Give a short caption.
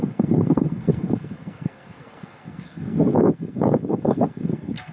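Archery practice at rolling targets: a recurve bow being shot, with arrow sounds, amid an irregular run of knocks and thuds from discs rolling and bouncing over the mulch ground.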